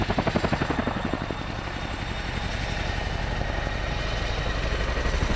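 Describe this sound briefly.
Boeing Chinook tandem-rotor, twin-turbine helicopter at close range: fast, heavy beating of its two rotors with a steady high turbine whine, as it hovers low.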